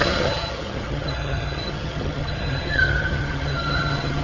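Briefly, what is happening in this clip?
The 2.4-litre 2AZ-FE four-cylinder engine of a 2012 Toyota Corolla XRS idling as the car creeps slowly forward, a steady low hum.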